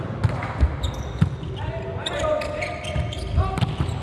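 Volleyball rally in an indoor hall: a series of sharp slaps as the ball is served, passed and set, with players shouting calls to each other.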